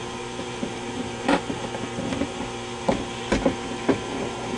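Vintage Admiral 20X11 television set running with a steady low mains hum and a string of overtones. A few short clicks break in, one about one and a half seconds in and a cluster around three to four seconds.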